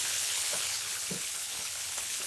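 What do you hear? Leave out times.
Pork, bacon and vegetable skewers and pepper pieces sizzling on a hot steel fire plate, a steady hiss, with a few faint knocks as the food is moved on the plate.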